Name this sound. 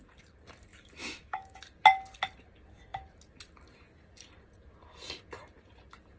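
eating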